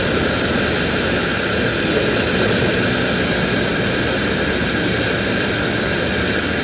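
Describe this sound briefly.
Douglas DC-7's four Wright R-3350 radial piston engines and propellers droning steadily, heard from inside the cockpit.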